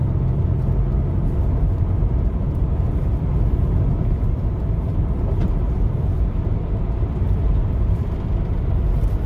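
Inside the cabin of a 2007 Toyota Highlander V6: steady engine and road rumble at highway speed, with no clear rev flare or shift.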